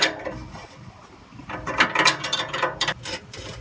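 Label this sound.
wrench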